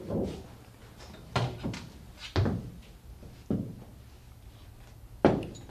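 A string of about six dull knocks and thuds, each with a short ringing tail, from glassware being handled and set down on a bar counter; the sharpest knock comes near the end.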